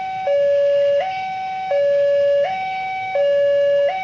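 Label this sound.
level crossing alarm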